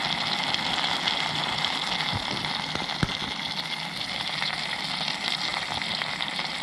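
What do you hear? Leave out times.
Ham and eggs frying in a stainless steel camp pot on a compact gas burner: a steady sizzling hiss.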